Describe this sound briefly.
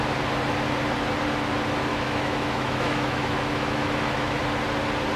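Ultrasonic aroma diffuser running: a steady low hum with an even hiss.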